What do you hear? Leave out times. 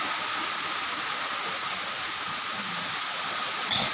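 Steady hiss of heavy, unbroken typhoon rain with wind through the trees, under a thin steady high tone.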